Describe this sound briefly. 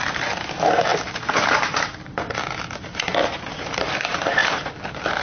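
A cardboard model-aircraft box and its plastic packaging being opened and handled.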